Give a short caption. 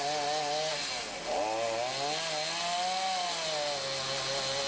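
Two-stroke chainsaw cutting into a tipuana tree trunk.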